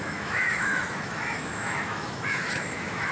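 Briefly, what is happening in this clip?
Crows cawing over and over.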